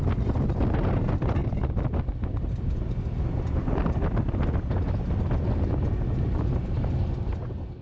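Strong wind buffeting the microphone of a boat running at speed across open water, over a heavy low rumble. It cuts off suddenly near the end.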